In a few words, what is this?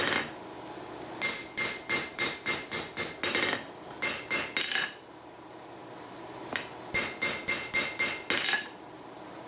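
hammer on anvil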